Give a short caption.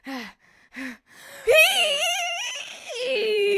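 A person's voice straining with effort, as if heaving up a heavy weight.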